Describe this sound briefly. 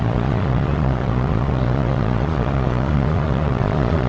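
Steady low drone of a passing inland cargo ship's diesel engine over a constant rush of wind and water noise.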